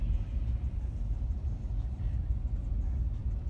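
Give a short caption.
A car driving slowly, with a steady low rumble of engine and road noise.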